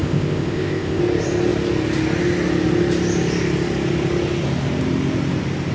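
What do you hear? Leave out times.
A vehicle engine running steadily as a low rumble.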